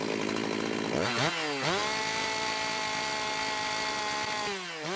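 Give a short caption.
Freshly rebuilt two-stroke chainsaw running on its third break-in heat cycle.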